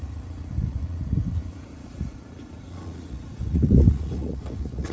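Rear tailgate of a VW Transporter van swung down and slammed shut: a dull thud about three seconds in, then one sharp bang near the end, over a steady low rumble.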